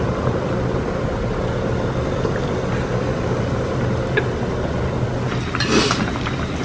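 Hot pot broth boiling in a stainless pot on a tabletop cooker: a steady bubbling hiss over a low hum, with a light click near the end.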